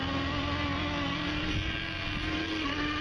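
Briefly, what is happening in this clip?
Several radio-controlled model racing boats' small engines running at high revs, a high-pitched whine whose pitch wavers up and down as the boats race and turn.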